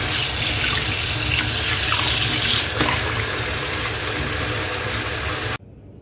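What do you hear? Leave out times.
Kitchen tap water pouring into a plastic container of hilsa fish pieces in a steel sink while a hand rinses and rubs them.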